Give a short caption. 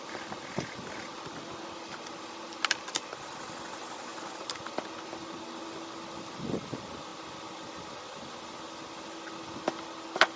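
A steady mechanical hum from a running workshop machine.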